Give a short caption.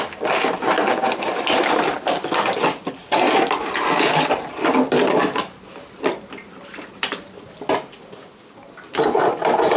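Puppies chewing and tugging at an empty plastic water bottle.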